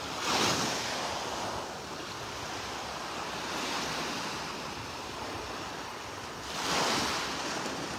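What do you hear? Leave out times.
Small surf washing onto a sandy beach.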